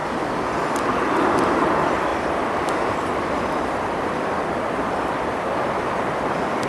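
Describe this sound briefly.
Distant vehicle noise, a steady background rumble that swells and fades a few times, with a few faint small clicks from hands handling thread.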